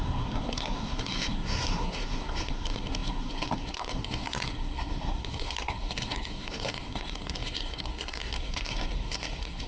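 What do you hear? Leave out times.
A Cairn terrier chewing raw chicken thighs on the bone, with irregular wet crunches as the bone breaks.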